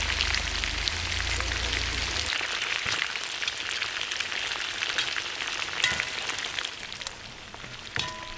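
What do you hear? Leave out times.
Lamb ribs sizzling in hot oil in a large cast-iron kazan, a steady frying hiss. A metal skimmer clinks and scrapes against the pot as the meat is stirred.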